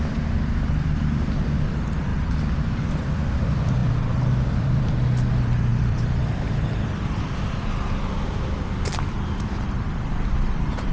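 An engine running with a low, steady hum that shifts in pitch about three and a half seconds in. A sharp click comes about nine seconds in.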